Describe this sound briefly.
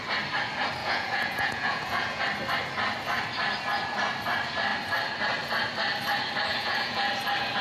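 MTH O scale 0-6-0 steam locomotive's onboard sound system chuffing in a steady, even rhythm as the model runs along the track.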